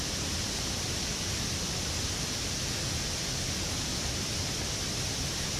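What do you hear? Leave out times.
Steady rushing of water from a small waterfall and its stream, an even noise with no breaks.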